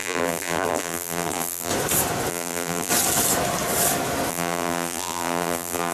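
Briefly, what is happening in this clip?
Gardening work on a balcony.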